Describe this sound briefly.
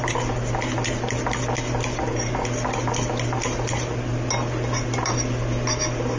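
Metal fork whisking a thin flour-and-cornstarch batter in a bowl, its tines clicking against the bowl in quick, irregular taps.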